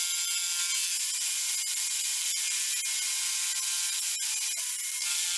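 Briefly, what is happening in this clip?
Milling machine with a face mill cutting a metal block: a steady, high-pitched machining noise with ringing tones.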